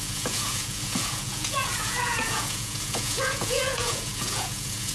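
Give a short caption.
Fried rice sizzling in a black wok as a wooden spatula stirs and tosses it, with frequent short clicks and scrapes of the spatula against the pan. A steady low hum runs underneath.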